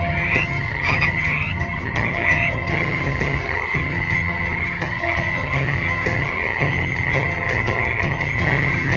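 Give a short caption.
Frogs calling.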